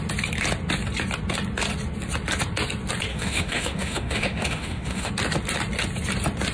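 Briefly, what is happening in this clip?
A deck of cards shuffled by hand: a long run of quick, irregular card flicks and snaps, over a faint low hum.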